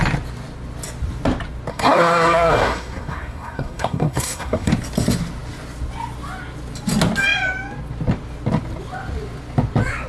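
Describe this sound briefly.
Handheld stick blender running in raw soap batter, blending it to thicken.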